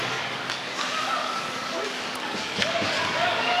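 Rink sound of a live ice hockey game: a few sharp clicks of sticks and puck on the ice over a steady arena hum, with faint voices of players or crowd calling out.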